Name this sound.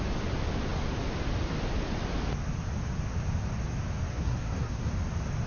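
pink noise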